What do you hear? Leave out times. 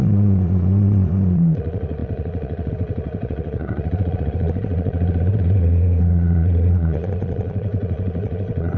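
Honda CRF motorcycle engine running under way, its note rising and falling with the throttle.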